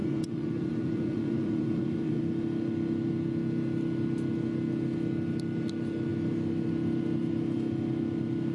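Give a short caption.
Cabin noise of a Boeing 777-300ER climbing after takeoff: the GE90 turbofan engines' loud, steady drone with a strong low hum and fainter higher tones, with a few faint clicks.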